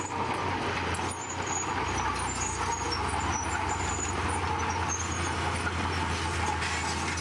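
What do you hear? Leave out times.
Komatsu D31P crawler bulldozer working: its diesel engine running steadily under load as it pushes broken rock and soil, with scattered clanks.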